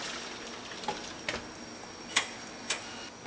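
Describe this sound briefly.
Dishware being handled on a counter: a clear cake dome cover, a cake plate and a bread knife. Several sharp clinks and knocks come one by one.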